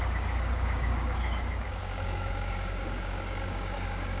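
Narrowboat engine running steadily at cruising speed, a low even drone that eases slightly about two seconds in.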